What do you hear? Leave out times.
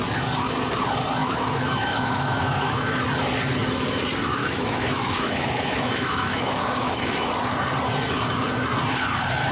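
Harbor Freight Portland 12-amp electric 3-in-1 blower vacuum mulcher running steadily in vacuum mode, a constant motor and impeller drone. Wet leaves crackle as they are sucked up the tube and chopped by the mulching impeller.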